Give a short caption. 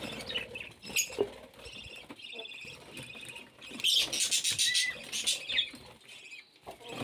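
Small Australian parrots chirping in short, scattered bursts.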